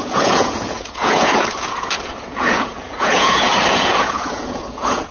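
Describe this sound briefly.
Losi Super Baja Rey 2.0 RC desert truck on 8S LiPo power driving on loose gravel: brushless motor whine and tyres scrabbling through stones, surging and dropping with the throttle.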